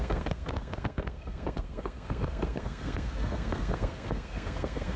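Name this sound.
wind noise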